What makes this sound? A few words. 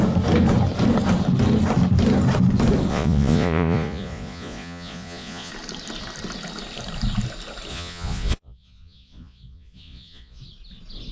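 pouring liquid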